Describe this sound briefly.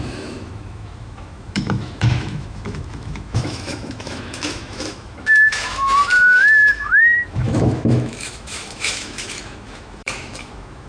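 Knocks, clicks and scraping from taking apart a 1960s Vespa GS rear shock absorber by hand, with its rubber boot and coil spring being worked off the damper.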